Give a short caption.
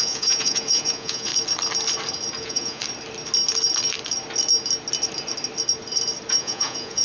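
A jingling cat toy, a fluffy toy mouse on a string, shaken in bursts as a Scottish Fold kitten bats and bites it.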